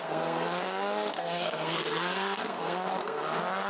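Drift car's engine held at high revs while sliding sideways, its pitch climbing and dropping back about once a second as the throttle is worked through the drift, with the rear tyres spinning and squealing.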